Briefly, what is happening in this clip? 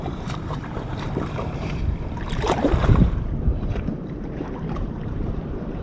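Small waves lapping at a rocky shoreline, with wind on the microphone and light clicks of fishing line being handled.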